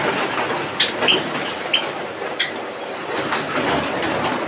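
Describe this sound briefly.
A flock of Java sparrows flying about an aviary: short high chirps now and then over a steady rustle of fluttering wings.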